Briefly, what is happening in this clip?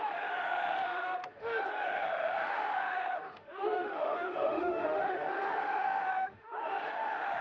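A football team chanting and shouting together in a victory huddle, many men's voices in unison.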